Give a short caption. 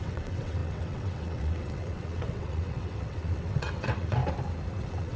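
Whole prawns sizzling in a frying pan on an induction hob over a steady low hum.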